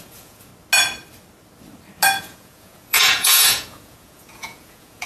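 Metal spoon clinking against a ceramic serving plate and bowl: single ringing clinks about one and two seconds in, then a louder clatter a little after three seconds as the spoon is worked in a bowl of yogurt sauce, and two faint taps near the end.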